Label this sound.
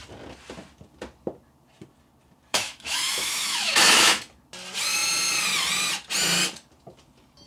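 drill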